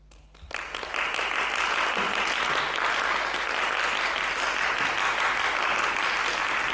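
Audience applauding: the clapping begins about half a second in and keeps up steadily.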